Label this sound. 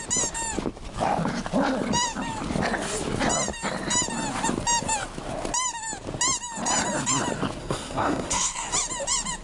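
dog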